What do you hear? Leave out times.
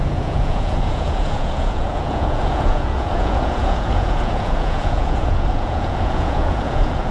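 Steady wind rumble buffeting the microphone over a constant wash of rain and traffic on wet streets.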